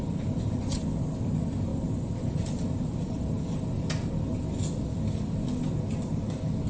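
Frying on a stovetop, turned with metal tongs: a steady low drone with sparse sharp crackles and clicks at irregular intervals.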